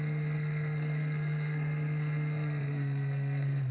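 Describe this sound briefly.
SIG Kadet Senior Sport model airplane's engine, heard close from a camera on board, running steadily at high power.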